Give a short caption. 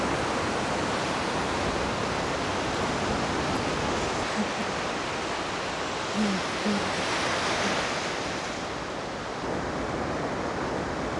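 Surf washing onto a beach.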